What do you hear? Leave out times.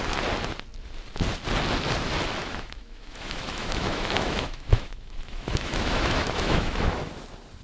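Hand rubbing and scratching over the ear of a binaural ASMR microphone.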